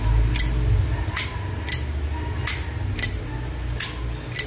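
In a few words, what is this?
lighter lid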